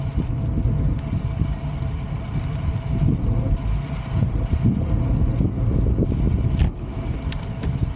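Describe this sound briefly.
Wind buffeting the microphone of a camera carried on a moving road bike, a steady low rumble.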